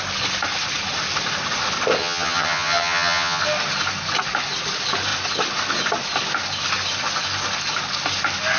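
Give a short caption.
Steady splashing of running water from a garden water wheel, with bird calls and scattered sharp knocks.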